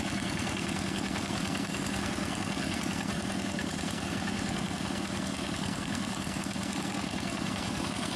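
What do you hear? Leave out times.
Quick G1000 two-wheel hand tractor's single-cylinder diesel engine running steadily under load as it tills flooded paddy mud, with a fast, even beat of firing strokes.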